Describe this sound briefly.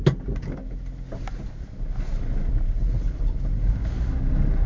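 Subaru Sambar mini truck driving, heard from inside the cab.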